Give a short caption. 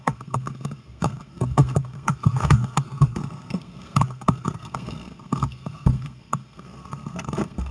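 Dirt bike engine running loud and revving up and down, heard from on board.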